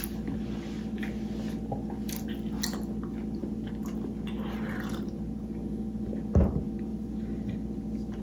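Close mouth sounds of a person chewing a waffle, with small crunches and clicks, then sipping from a small drink carton. About two-thirds in comes one sharp loud knock, the carton being set down on the table. A low steady hum runs underneath.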